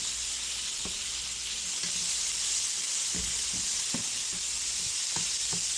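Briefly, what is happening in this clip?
Cubes of pompano sizzling steadily in a nonstick frying pan while a slotted spatula stirs and turns them.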